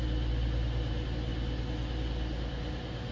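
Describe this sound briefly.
Class 222 Meridian diesel multiple unit's underfloor diesel engines idling with a steady low rumble at the platform.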